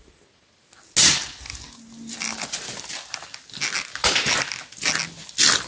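Footsteps crunching over dry leaves and debris, with irregular rustling, starting suddenly a little under a second in.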